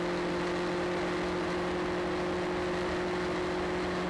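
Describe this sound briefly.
Motorcycle engine running at a steady cruise over wind and road noise.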